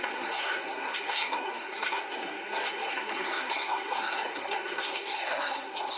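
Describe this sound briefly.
Dual-shaft shredder running with a steady motor hum while its blades knock, clink and crunch brittle white shell pieces.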